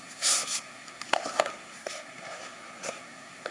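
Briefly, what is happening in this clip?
Cardboard watch boxes handled and opened by hand: two sliding, rubbing swishes.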